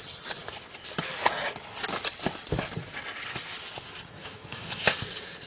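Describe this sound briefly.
A square of origami paper being folded by hand: irregular rustling and crinkling, with short sharp scraping strokes as fingers press and run along the creases.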